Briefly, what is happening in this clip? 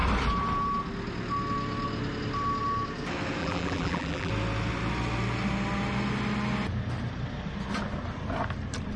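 A JCB farm machine's reversing alarm beeping in several runs of regular, evenly spaced beeps. Under it the machine's diesel engine runs, its pitch shifting as it revs, with a few sharp knocks.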